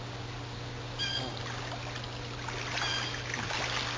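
Pool water splashing and sloshing as swimmers move through it, busier in the second half. Under it runs a steady low hum, and a short high chirp sounds a couple of times.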